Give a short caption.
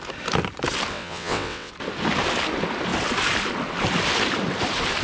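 Irregular knocks and scraping.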